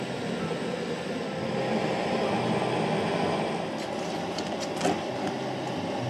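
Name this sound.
knife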